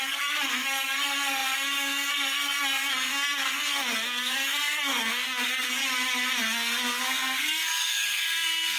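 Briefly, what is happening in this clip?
Hand-held rotary carving tool whining as it grinds a wooden relief, its pitch dipping again and again as the burr bites into the wood.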